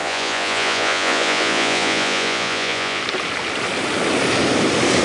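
Ocean surf washing onto the shore: a steady rushing of waves that swells louder towards the end.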